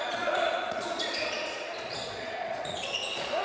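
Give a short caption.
Basketball game sound in a large, echoing gym: a ball bouncing on the hardwood court among voices and shouts.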